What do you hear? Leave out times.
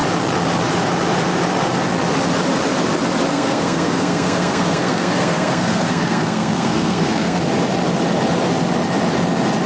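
Remos GX light-sport aircraft in flight: the steady drone of its Rotax 912 engine and propeller, heard from inside the cockpit with the doors removed, mixed with the rush of wind through the open door frames.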